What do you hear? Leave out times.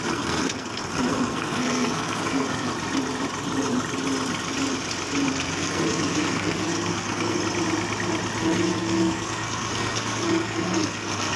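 Diesel farm tractor engine running as the tractor is driven along a dirt track.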